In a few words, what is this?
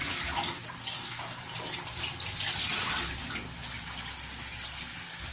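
water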